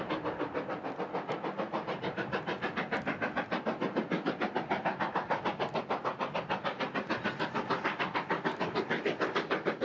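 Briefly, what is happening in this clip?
LNER B1 class two-cylinder 4-6-0 steam locomotive working hard under load, hauling a five-coach train, its chimney exhaust beating in a steady, rapid, even rhythm.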